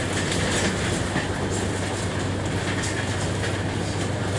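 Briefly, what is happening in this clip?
Cabin noise inside a moving bus: a steady low engine drone under road and tyre noise, with light rattles of the bodywork.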